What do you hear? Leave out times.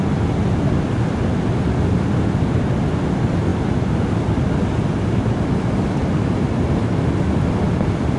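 Fast, muddy river water rushing over rocks through rapids, a steady unbroken rush with no let-up.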